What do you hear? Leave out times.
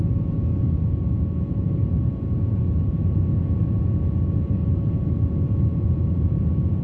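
Airbus A320-232's IAE V2500 turbofan engines and rushing airflow heard inside the passenger cabin during the climb: a loud, even low rumble with a steady hum running through it.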